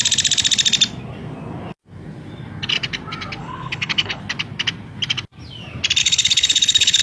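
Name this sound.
woodpecker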